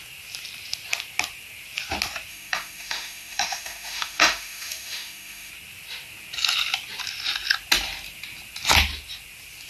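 Scattered clicks and taps of plastic and metal, with some rustling, as gloved hands thread tape through a hand tying machine's metal head and handle its green plastic tape reel. The loudest clicks come about halfway through and near the end.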